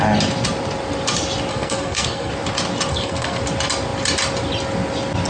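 Parts of a manual meat slicer being handled and fitted together: irregular sharp clicks and light knocks of metal pieces, over a steady faint hum.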